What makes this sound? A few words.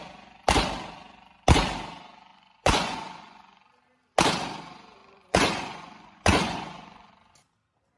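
pistol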